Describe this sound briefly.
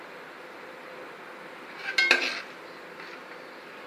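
Long steel spoon clinking against a metal cooking pot of water as it is stirred.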